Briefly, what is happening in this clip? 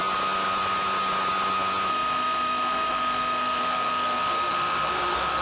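Onboard sound of a BTE Delta Vortex RC flying wing in flight: its electric motor and propeller hum under a heavy, steady hiss.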